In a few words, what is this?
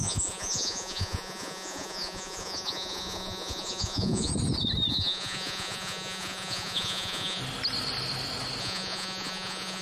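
songbird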